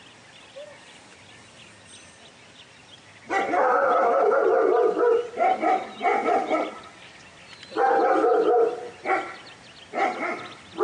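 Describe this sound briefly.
Dog barking.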